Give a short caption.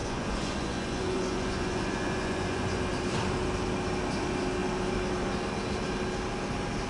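Tacchella 1018UM cylindrical grinder running: a steady machine hum with an even low tone, unchanging in level.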